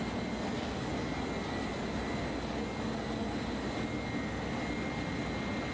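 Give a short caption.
Electric motor-driven blower fans of a rice husk-fired steam boiler running, a loud steady rush of air and machinery with a low hum and a thin high whine.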